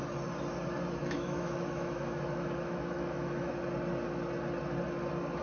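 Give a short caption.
High-speed rotary grinder whining steadily as it cuts the ports of a Stihl 461 chainsaw cylinder.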